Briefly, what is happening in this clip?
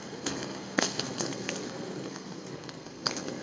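Rainwater running over a flooded street: a steady rushing with many irregular crackling clicks throughout.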